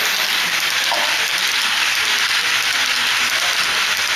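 HO-scale model freight cars rolling past on the track: a steady rushing noise of metal wheels on the rails, with faint quick ticks.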